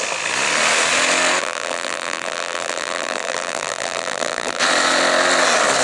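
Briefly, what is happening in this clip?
RC Ultimate aerobatic biplane's engine running at taxi speed on the runway.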